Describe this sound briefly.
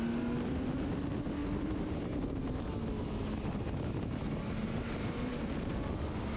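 BMW S1000-series motorcycle's inline-four engine under way, its pitch rising and falling several times as the revs change.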